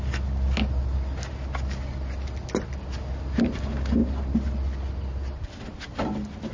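Corroded battery cable clamps being twisted and worked off the terminal posts of a Ford 3000 tractor's battery: scattered metallic clicks and clunks, the loudest a little over three seconds in, and a cluster near the end. A low steady hum underneath stops about five seconds in.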